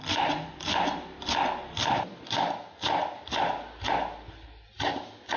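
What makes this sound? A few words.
knife chopping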